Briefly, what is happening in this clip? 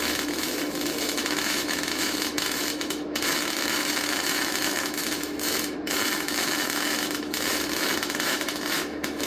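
MIG welder arc crackling steadily as a bead is laid on the sheet-steel tractor nose cone, over a steady hum.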